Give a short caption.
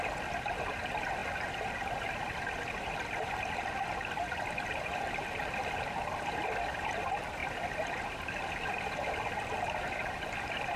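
Steady rush of flowing brook water heard underwater, with a few faint clicks.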